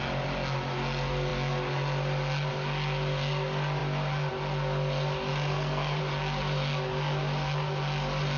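Monster truck's supercharged V8 held at high, steady revs while the truck spins in place on the dirt, loud and unbroken with almost no change in pitch.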